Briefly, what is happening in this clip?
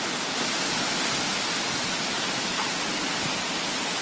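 Steady, even hiss of background noise.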